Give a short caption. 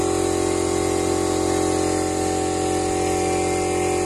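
Small portable electric air compressor running steadily, with the hiss of a spray gun spraying PU polish.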